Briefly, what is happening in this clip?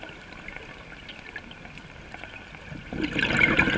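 Scuba diver breathing through a regulator underwater.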